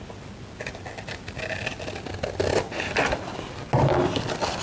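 Scissors snipping through book pages in a few quiet cuts, then a louder rustle and knock of paper about four seconds in as the pages are handled.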